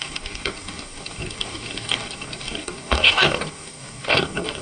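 Light clicking and knocking from a bicycle-mounted rear camera rattling on rough, patched pavement, with a loud clatter a little over three seconds in and a smaller one about a second later, as the bike jolts over bumps.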